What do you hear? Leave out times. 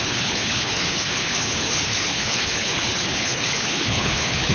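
Typhoon wind and heavy driving rain.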